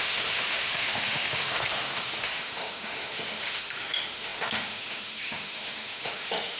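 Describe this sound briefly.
Pork leg for crispy pata deep-frying in hot oil: steady sizzling with crackles and a few sharper clicks.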